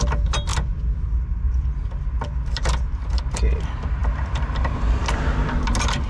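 Irregular sharp clicks and rattles of plastic connectors, wiring and the ignition lock cylinder housing being handled on an opened steering column, over a steady low rumble.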